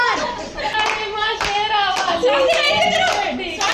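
Girls and women talking excitedly over one another, with sharp hand claps at uneven intervals.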